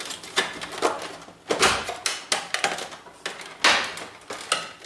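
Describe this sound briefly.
Irregular plastic clicks, snaps and scraping as the hooks of a Brother laser printer's left side cover are released by hand and the cover is pulled off.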